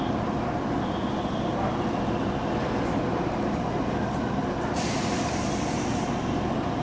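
A stationary electric commuter train idles at a platform with a steady hum from its onboard equipment. About four and a half seconds in, a sharp hiss of released compressed air lasts just over a second.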